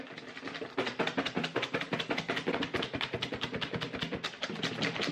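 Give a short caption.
Salad being shaken hard inside a lidded plastic takeaway bowl.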